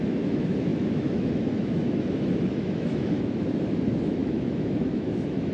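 Steady low rumble of wind buffeting the microphone, an even noise with no distinct events.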